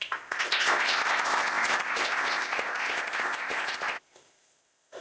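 Audience applauding, starting just after the start and cut off abruptly after about four seconds. A brief sound follows about a second later.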